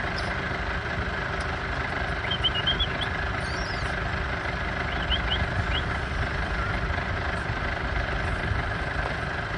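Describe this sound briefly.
Safari vehicle's engine idling steadily, a constant low rumble and hum.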